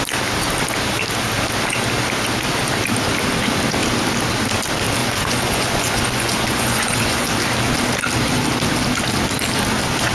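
A cat licking and chewing a soft piece of Twinkie held in the fingers: faint, irregular little wet clicks and smacks, with one sharper click about a third of a second in.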